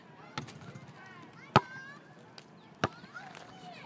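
A basketball hitting hard three times, about a second apart, as a shot comes off the hoop and the ball bounces on the asphalt court; the middle hit is the loudest.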